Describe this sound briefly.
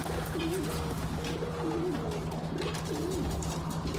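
Domestic pigeons cooing, many short overlapping coos one after another, over a steady low hum.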